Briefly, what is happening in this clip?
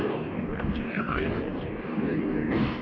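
Seawater sloshing and lapping around a bodyboard floating at the surface, with small splashes against the board.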